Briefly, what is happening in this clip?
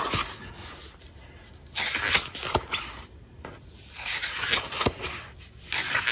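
Pages of a thick photo book being turned by hand: paper rustling and flapping with sharp snaps as each page falls, in about five separate turns.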